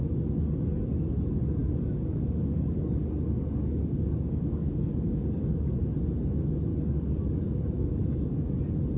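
Steady low roar of an Airbus A320-216's engines and airflow, heard inside the passenger cabin. The aircraft's engines are CFM56-5B turbofans.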